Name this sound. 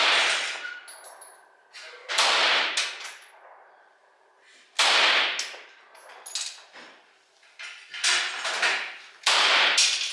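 pistol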